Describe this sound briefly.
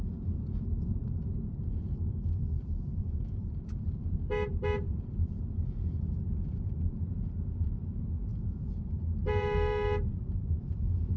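Steady low rumble of a car being driven, road and engine noise.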